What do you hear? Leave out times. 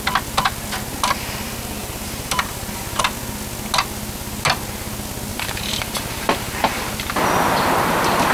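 Buttons on a desk telephone's keypad being pressed one after another: a long run of short sharp clicks at uneven intervals, with no dial tones.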